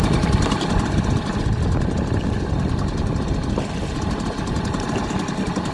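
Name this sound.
outboard motor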